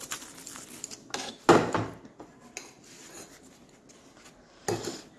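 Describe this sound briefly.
Steel spoon spreading ghee over a roti on a plate, rubbing and scraping across the flatbread in short irregular strokes, some louder than others.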